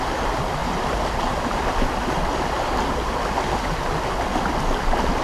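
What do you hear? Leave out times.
Steady run of creek water, an even rushing noise with a few faint knocks.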